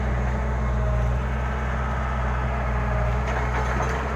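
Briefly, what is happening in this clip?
Hitachi hydraulic excavator's diesel engine running steadily, its pitch dipping and recovering several times as the machine works under load.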